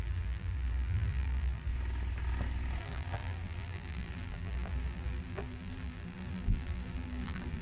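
Guinea pig nibbling at a hanging seed-cake and willow chew toy: scattered small crunching clicks over a steady low hum, with one loud thump about six and a half seconds in.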